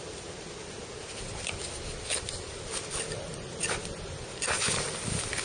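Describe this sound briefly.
Hunting knife cutting and scraping through deer hide and meat: scattered short slicing and scraping sounds.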